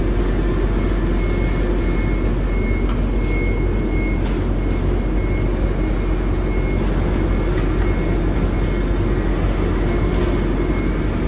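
Steady low machine hum and hiss of a running robot work cell, with a faint high whine and a few light clicks.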